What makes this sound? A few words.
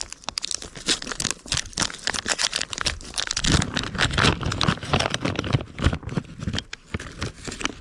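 plastic bag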